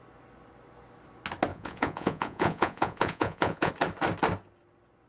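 Keys of a MacBook Pro laptop keyboard tapped rapidly, about seven or eight taps a second, starting about a second in and stopping about three seconds later.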